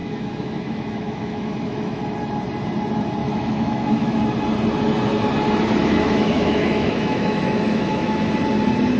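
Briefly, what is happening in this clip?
A train approaching at speed.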